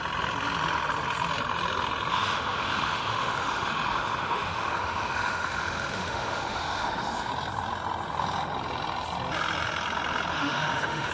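Steady din of a busy exhibition hall: indistinct voices over a continuous engine-like hum.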